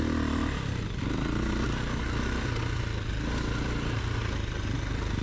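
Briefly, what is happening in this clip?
KTM enduro dirt bike engine running close up, heard from the rider's seat, its revs rising and falling steadily with the throttle as it climbs a rocky trail. Wind noise and rattling from the bike run under it.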